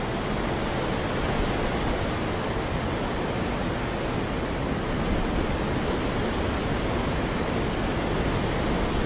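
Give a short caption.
Steady wind ambience: a constant, even rushing noise with no distinct gusts or other events.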